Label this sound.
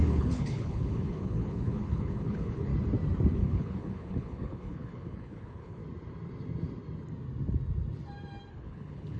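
garbage truck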